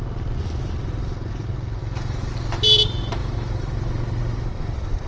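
Motorcycle engine running steadily while riding, with a short horn toot about two and a half seconds in.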